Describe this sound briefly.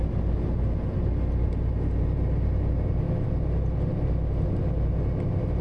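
Peterbilt semi-truck's diesel engine running with a steady low rumble.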